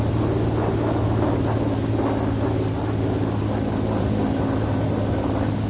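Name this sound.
aircraft engine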